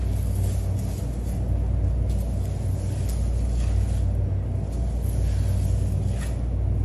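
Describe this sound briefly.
A steady low rumble and hum of background machinery, with faint scraping strokes of a serrated knife working over the skin of a giant bluefin tuna.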